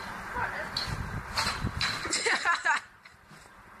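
A loud burst of laughing or shouting from a young voice, about two and a half seconds in, that cuts off abruptly. Before it there is a low, rumbling noise.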